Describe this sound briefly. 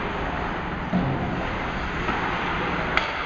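Ice hockey play in an indoor rink: a steady wash of skate and rink noise, broken by sharp clacks of sticks and puck.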